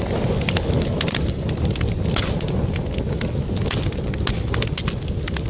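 Wood fire in a fire pit crackling, with a steady low rush of burning under scattered sharp pops. Three louder pops come a little before halfway and twice more about a second and a half later.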